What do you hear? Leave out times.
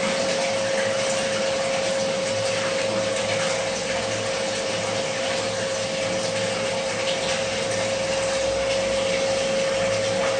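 Aquarium pump running, a constant hum over a steady hiss of moving water.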